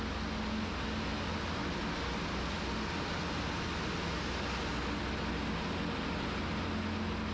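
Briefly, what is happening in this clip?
TVS Apache 200 motorcycle's single-cylinder engine running at a steady cruise, under a constant rushing wind and road noise.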